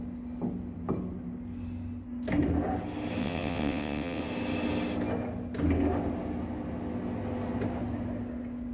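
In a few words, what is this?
metal lathe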